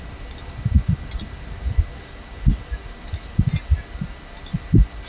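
Computer mouse clicks and keyboard key taps, short and sharp and often in quick pairs, scattered irregularly, with a few dull low thumps that are louder than the clicks.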